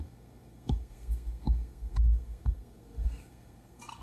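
Apple Pencil tip tapping on an iPad Pro's glass screen: about five light clicks, some with a low thud under them.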